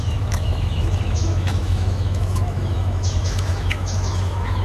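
Birds chirping in short, scattered calls over a low steady hum, with a few light clicks.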